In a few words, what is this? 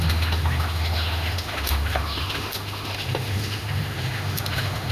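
scissors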